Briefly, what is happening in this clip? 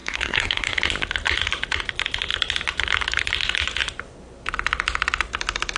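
Fast typing on a Plume65 mechanical keyboard: lubed Gateron Ink V1 linear switches on a full aluminum plate under GMK DMG keycaps, a dense, steady stream of key clacks.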